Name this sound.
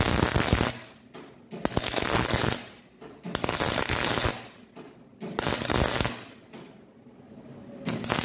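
MIG welder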